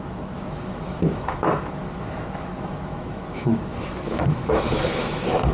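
A few sharp knocks and clicks, then a shrink-wrapped cardboard box handled and slid on a wooden tabletop, with a rustle of the plastic wrap near the end.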